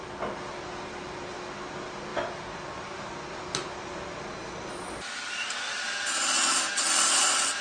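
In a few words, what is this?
wood lathe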